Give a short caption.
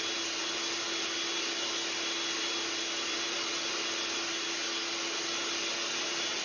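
Food processor motor running loudly and steadily, with a constant hum and a higher whine, as it grinds a thick chickpea falafel mixture with no water added.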